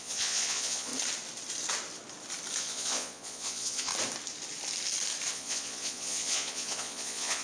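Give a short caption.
Plastic packaging wrap being crinkled, pulled and torn off a bike light by hand: a continuous dense crackling and rustling.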